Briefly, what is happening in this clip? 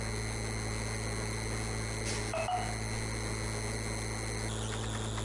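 Steady low electrical hum with a faint hiss and thin high whines from the recording setup.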